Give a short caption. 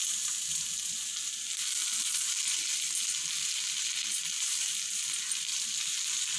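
Stuffed brinjals sizzling and crackling in hot oil in a cast-iron kadai while a wooden spatula turns them one by one.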